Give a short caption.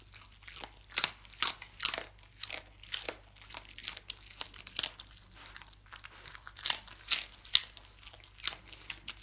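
A dog biting and chewing crisp scorched-rice crust (nurungji).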